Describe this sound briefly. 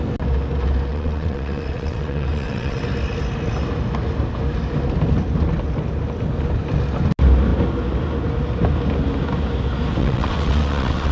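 Vehicle engine and driving noise in several spliced clips, a car and a farm tractor hauling round bales among them.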